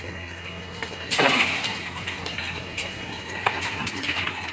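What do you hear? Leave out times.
Truck-mounted aerial lift's engine running steadily during demolition of an earthquake-cracked masonry wall, with repeated sharp knocks, cracks and clatter of masonry being broken and debris falling.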